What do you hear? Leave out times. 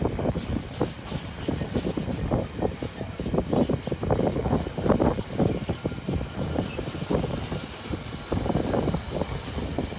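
Container freight train's wagons rolling past, the wheels clattering and knocking irregularly over the track.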